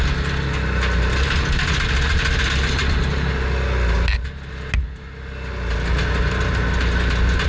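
Crawler dozer's diesel engine running hard, heard from inside the caged cab with steady clanking and rattling from the tracks and cab. About four seconds in, two sharp knocks sound, and the engine noise drops back briefly before building up again.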